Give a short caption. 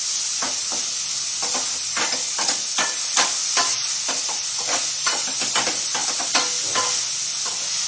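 Spatula stirring chopped onions in a surgical stainless steel pan, scraping and clicking irregularly against the metal, over a steady hiss of the onions dry-sautéing without oil.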